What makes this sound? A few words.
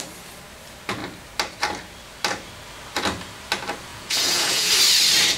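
screwdriver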